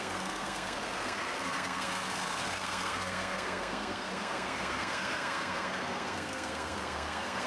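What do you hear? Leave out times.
Shark Anti Hair Wrap Powered Lift-Away upright vacuum cleaner running steadily while it is pushed back and forth over carpet, picking up scattered debris.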